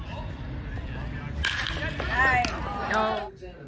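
Baseball bat striking the ball with one sharp crack about one and a half seconds in, followed by spectators shouting and cheering.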